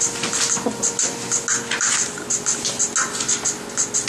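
An irregular run of light, sharp clicks and taps, several a second, over a faint steady hum.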